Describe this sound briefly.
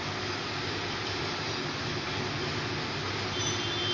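Induction annealing machine running while a carbon-steel pipe U-bend is heated.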